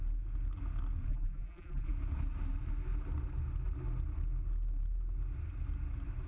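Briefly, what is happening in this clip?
Airflow rushing over a wing-mounted camera's microphone during hang-glider flight: a steady, loud low rumble of wind noise.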